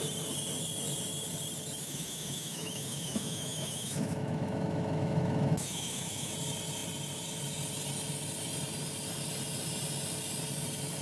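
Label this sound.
airbrush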